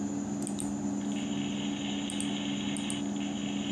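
A few light clicks of a computer mouse button, some in quick pairs, over a steady low hum.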